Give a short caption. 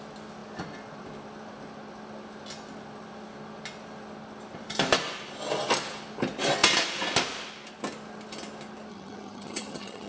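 Irregular metal-on-metal knocks and clanks as a steel box-section arm with a freshly welded round plate is shifted and turned over on a steel welding bench.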